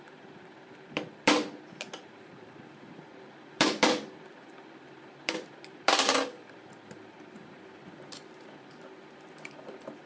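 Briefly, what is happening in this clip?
Steel screwdriver tip prying and scraping at an alternator rotor's slip ring on its shaft, giving irregular sharp metallic clicks and taps.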